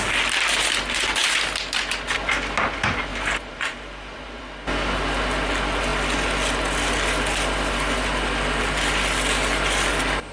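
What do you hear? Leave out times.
Paper packaging crinkling and crackling as the protective wrap is peeled off a new MacBook Pro.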